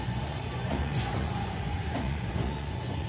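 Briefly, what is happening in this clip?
Two coupled Class 323 electric multiple units approach and run past along the platform.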